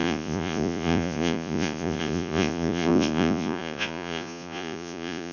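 Irregular metallic clicks, knocks and scraping as a brake caliper bracket and its bolts are handled and fitted by hand.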